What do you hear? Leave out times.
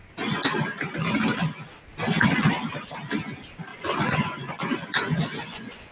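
Computer keyboard typing in several short bursts of quick key clicks as a web address is entered into a browser.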